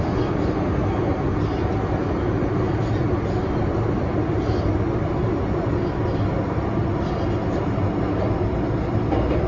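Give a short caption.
MTR M-train electric multiple unit running, heard from inside the carriage: a steady rumble of wheels and motors.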